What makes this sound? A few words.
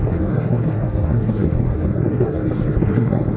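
ship engine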